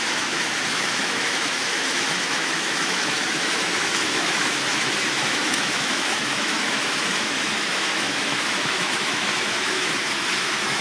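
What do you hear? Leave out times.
N scale model trains running on the layout.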